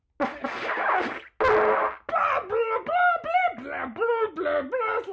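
A trumpet blown badly on purpose: after a short pause, two rough, noisy blasts, then a run of short wobbling notes that bend up and down in pitch, about three a second.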